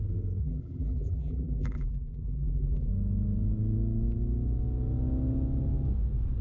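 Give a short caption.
Inside the cabin, a MINI Cooper S F56's turbocharged 2.0-litre four-cylinder engine pulls hard under acceleration with a low road rumble.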